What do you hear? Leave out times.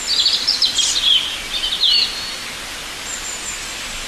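Many birds chirping and twittering in short, high calls and brief gliding whistles over a steady hiss.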